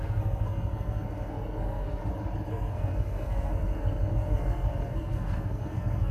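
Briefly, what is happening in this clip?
Diesel locomotive running as it moves slowly along the track: a steady low rumble with a constant hum.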